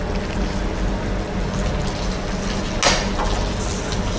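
Chicken pieces cooking in sauce in a pan, with a faint, steady sizzle. About three seconds in, a metal utensil strikes the pan with one sharp click, followed by a few light clinks.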